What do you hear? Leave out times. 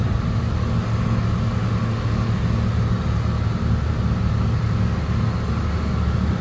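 Single-engine light aircraft's engine and propeller running steadily, heard from inside the cockpit as a continuous low drone.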